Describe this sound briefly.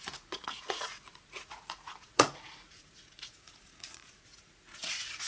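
Foil sachets of gold eye patches crinkling as they are handled and shuffled, in several bursts with quieter gaps between, and a few sharp clicks.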